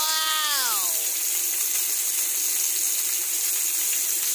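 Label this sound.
frying fish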